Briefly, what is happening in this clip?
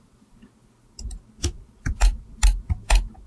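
Computer mouse clicks picked up by a desk microphone.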